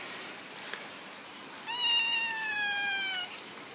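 Domestic cat meowing: the end of one meow right at the start, then one long, drawn-out meow about two seconds in, falling slightly in pitch.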